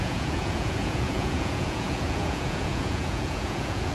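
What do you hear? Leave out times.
Horseshoe Falls at Niagara, a huge waterfall, giving a loud, steady, even rush of falling water and rapids, heavy in the bass.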